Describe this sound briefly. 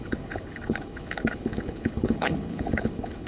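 Muffled underwater sound through an action camera's waterproof housing.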